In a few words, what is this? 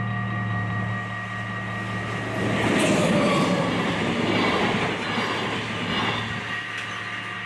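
railroad crossing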